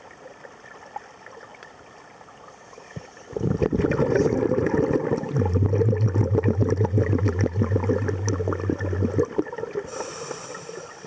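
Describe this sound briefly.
Scuba breathing heard underwater.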